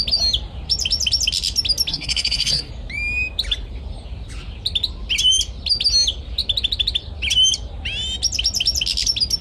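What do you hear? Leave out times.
Wild-caught European goldfinch singing: long, almost unbroken runs of high twittering, fast trills and quick rising and falling notes, with only short breaks between phrases.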